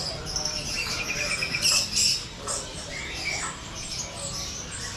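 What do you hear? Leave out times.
Many caged birds chirping and whistling at once.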